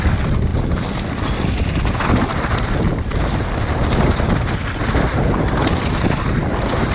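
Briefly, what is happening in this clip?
Heavy wind buffeting on a helmet-mounted camera microphone while a mountain bike rides fast down a trail, mixed with the rumble of the bike over rough ground. The level rises and falls unevenly.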